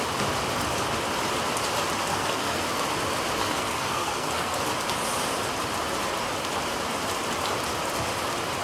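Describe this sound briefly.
Heavy rain falling steadily, a constant wash of noise dotted with scattered sharp drop taps.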